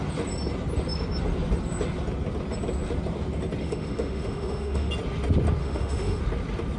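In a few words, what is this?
bulldozer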